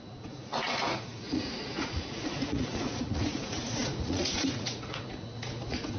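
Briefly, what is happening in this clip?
Hands working at a cardboard shipping box's taped top: scattered scrapes, rustles and taps on cardboard and packing tape.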